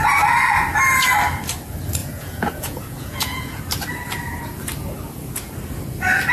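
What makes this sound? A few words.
rooster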